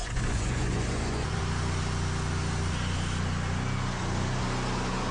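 Gas-engine pressure washer running and spraying. Just after the start its engine note deepens and gets louder as it comes under load, then it runs steadily under a hiss of water spray.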